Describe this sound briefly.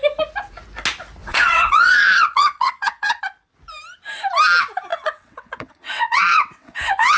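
Young women laughing hard in repeated high-pitched bursts.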